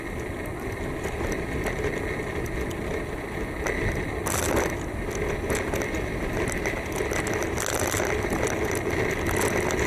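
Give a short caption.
Bicycle riding along.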